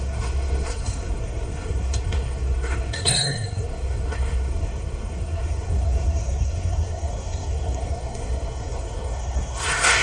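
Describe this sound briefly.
Nargesa CC90 tube bender bending aluminium square tubing. Several short bursts of machine running and metal clatter come first.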